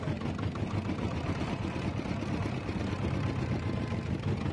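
Belt-driven sugarcane juice crusher running, its geared steel rollers making a steady, rapid clatter as a cane stalk is fed through and crushed.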